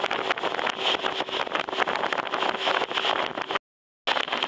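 Motorboat running under way, its engine hum buried in heavy wind rushing over the microphone. The sound cuts out for about half a second near four seconds in, then resumes the same.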